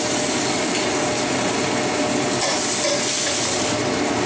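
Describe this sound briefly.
Choy sum sizzling and steaming in oil in a hot wok, with a metal utensil stirring and scraping against the wok as the greens are turned and lifted out.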